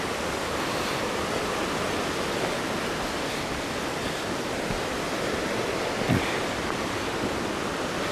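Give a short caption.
The Gray Wolf River rushing: a steady rush of fast water that grows slightly louder.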